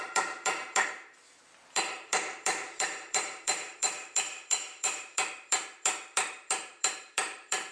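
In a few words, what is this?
hammer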